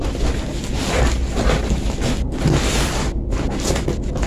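Cardboard shipping box being handled and shifted on a bed: rustling, scraping cardboard with a single soft thump a little under three seconds in.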